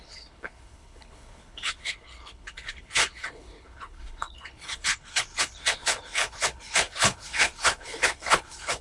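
Serrated blade of a Leatherman Surge multitool sawing back and forth through a knotted-up old t-shirt: a few scattered scraping strokes, then from about halfway a steady run of strokes at about three a second.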